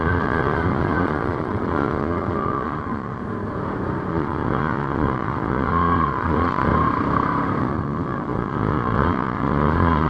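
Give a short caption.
ATV engine running under load while riding off-road, its pitch rising and falling with the throttle.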